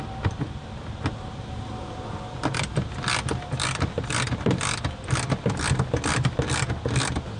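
Sharp plastic clicks and knocks as fingers work the plastic rivets and splash panel at the lower corner of a BMW E39 front bumper, a quick run of them for about four seconds from two and a half seconds in, over a steady low hum.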